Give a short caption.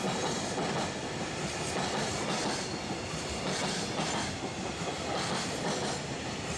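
JR Freight container wagons rolling past in a long, steady stream, their wheels clacking over the rail joints.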